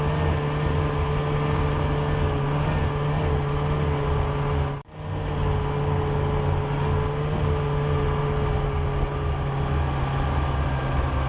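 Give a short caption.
Snowmobile engine running at a steady cruising speed, heard from the rider's seat.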